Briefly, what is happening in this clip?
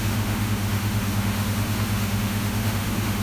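A boat's engine running steadily, a low drone with a fast throb, over an even hiss.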